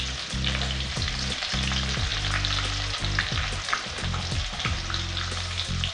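Sliced onions dropped by hand into hot oil in an aluminium kadai, sizzling and crackling as they hit the oil. A low hum comes and goes underneath.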